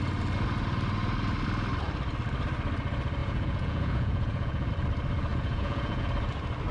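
Royal Enfield Bullet 350's single-cylinder engine running steadily as the motorcycle is ridden, a fast even exhaust beat.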